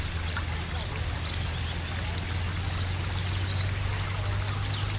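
Water running and trickling around a small boat on a canal, over a steady low hum, with short faint high chirps throughout.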